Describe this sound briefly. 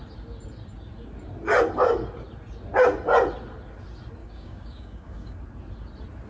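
A dog barking.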